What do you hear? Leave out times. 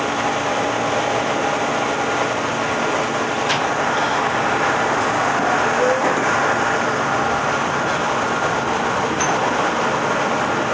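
Meitetsu 6000 series resistor-controlled electric train running at a steady speed: a continuous rumble of wheels on rail with a faint steady hum from the running gear.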